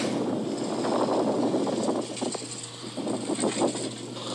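Bicycle rattling and jolting over a bumpy dirt road, with wind rushing over the camera's microphone. A run of rapid knocks comes about two seconds in.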